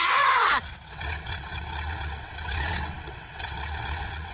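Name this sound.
sheep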